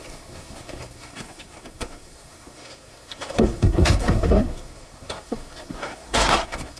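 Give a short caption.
Wooden roof trusses and 2x4 framing lumber knocking and thudding as they are handled and set against the framing.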